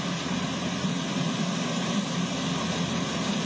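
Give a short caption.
Kubota DC70 crawler combine harvester's diesel engine running steadily under load while it cuts and threshes corn, growing slightly louder as the machine approaches.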